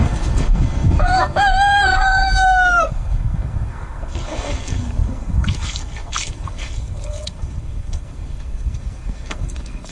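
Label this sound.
rooster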